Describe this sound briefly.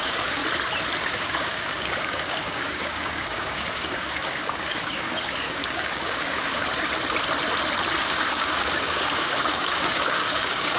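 Water flowing steadily along a shallow concrete irrigation channel, an even rushing trickle over its bed.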